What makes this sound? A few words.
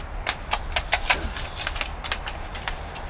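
footsteps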